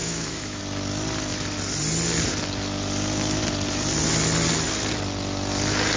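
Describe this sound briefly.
Stihl FS 91 R string trimmer's 4-MIX engine running under load while its line head cuts tall, thick grass.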